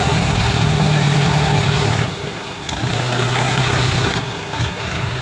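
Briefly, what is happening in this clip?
John Deere tractor's diesel engine pulling a trailer loaded with soil through loose ground.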